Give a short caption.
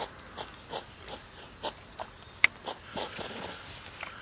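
European hedgehogs huffing in courtship.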